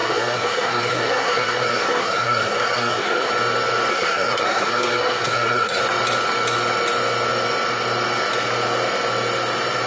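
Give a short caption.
Sanford surface grinder running with a steady hum and a constant high whine over a low, evenly pulsing throb.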